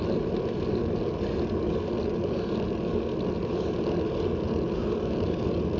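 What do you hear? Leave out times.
Steady rushing wind and road noise on a bicycle-mounted action camera riding at about 20 km/h.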